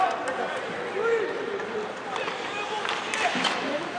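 Ice hockey game heard from the stands: overlapping shouts and calls from spectators and players, with a few sharp clacks of sticks and puck on the ice past the middle.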